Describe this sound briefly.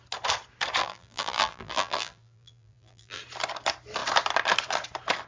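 A husky puppy paws and noses a plastic puzzle feeder, making its sliding blocks and cups clatter and clack in quick, irregular bursts.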